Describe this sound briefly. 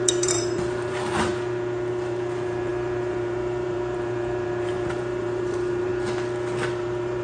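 Steady hum with a few scattered metal clicks and taps as the cutting insert in a line-boring bar is set with an Allen key.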